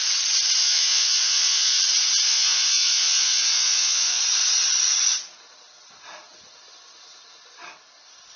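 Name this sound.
steam locomotive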